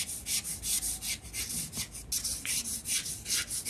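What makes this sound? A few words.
paintbrush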